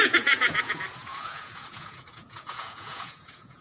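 Aluminium foil crinkling and rattling as it is pulled off the roll and folded around a whole chicken. A loud rapid crackle comes first, then softer scattered crinkles and ticks.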